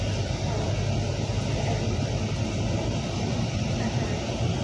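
Double-decker bus driving along a highway, heard from inside the upper deck: a steady engine drone with road noise.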